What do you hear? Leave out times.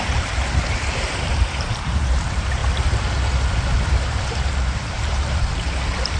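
Small waves lapping on a sandy bay shore, with wind rumbling on the microphone.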